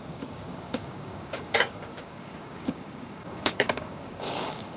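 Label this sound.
knocking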